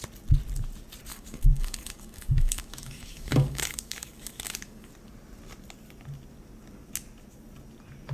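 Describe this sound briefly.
Small plastic packet crinkling as it is snipped open with scissors and handled.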